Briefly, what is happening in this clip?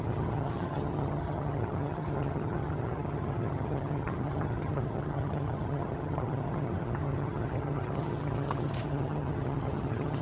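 Diesel engines of heavy-haul tractor units idling with a steady low hum.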